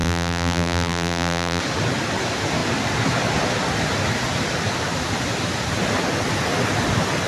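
A waterfall's falling water pouring onto rock, a steady, loud rushing noise.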